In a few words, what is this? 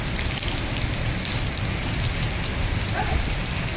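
rain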